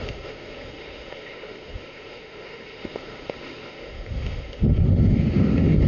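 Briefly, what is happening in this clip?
Downhill mountain bike ride heard through the GoPro Hero HD's microphone: a low rumble of tyres and wind buffeting the microphone that swells and fades with speed, loudest while rolling over a wooden boardwalk.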